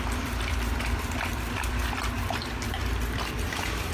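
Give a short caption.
Five-day-old pit bull puppies making a few short rising squeaks and small clicking, smacking mouth noises, over a steady low hum.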